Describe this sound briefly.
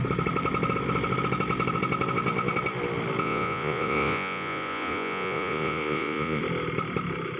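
Yamaha F1ZR's two-stroke single-cylinder engine running through aftermarket racing exhausts, held around idle with the throttle blipped so the revs rise and fall.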